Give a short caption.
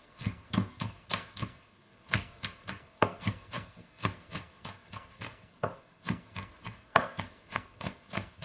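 Chef's knife chopping vegetables on a wooden cutting board, each stroke a sharp knock of the blade on the wood.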